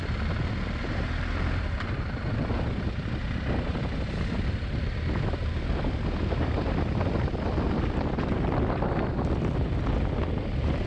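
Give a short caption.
Motorcycle engine running steadily under way, with wind rushing over the microphone.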